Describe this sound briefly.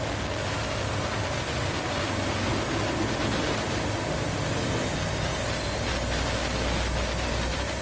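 Pressure washer running, with a steady motor hum and the hiss of its water jet spraying.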